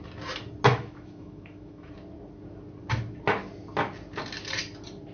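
Clicks and knocks of hard plastic parts being handled as a small DC motor is taken out of a 3D-printed toy washing machine: one sharp click about half a second in, then a cluster of clicks and rattles from about two and a half to four and a half seconds in.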